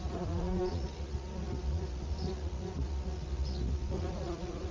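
Bumblebee buzzing in flight, a steady humming drone that wavers slightly in pitch.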